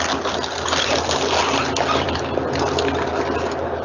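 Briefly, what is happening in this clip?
Walk-in freezer's evaporator fans humming steadily, with footsteps crunching and crackling on ice underfoot.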